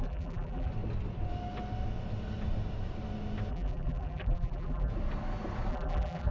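John Deere tractor running and driving, heard from inside its cab: a steady low engine rumble with a faint whine and a couple of light knocks.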